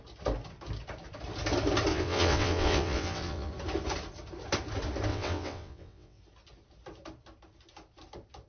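Racing pigeons flapping their wings in a loud flurry as they are chased and one is caught by hand, from about one to five seconds in, then dying down.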